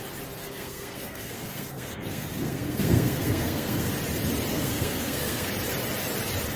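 Floodwater rushing down a street, a steady noisy rush that grows louder about two and a half seconds in.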